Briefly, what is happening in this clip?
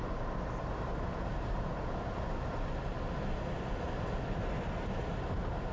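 Steady road noise inside a moving car's cabin: tyres running on asphalt with the engine's low rumble underneath.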